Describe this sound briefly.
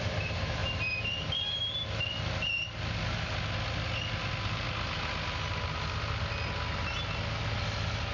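Ford TW10 tractor's turbocharged six-cylinder diesel engine running hard under steady heavy load as it drags a weight-transfer pulling sled.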